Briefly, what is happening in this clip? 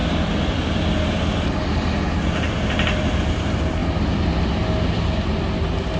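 Heavy diesel engines running steadily: a Kobelco SK380XD hydraulic excavator working its boom and bucket beside an idling dump truck.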